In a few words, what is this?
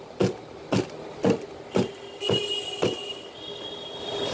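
hammer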